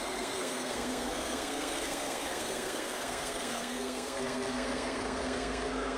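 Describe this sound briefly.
The pack of NASCAR Cup Series stock cars, with V8 engines, running past together in a loud, steady wall of engine noise.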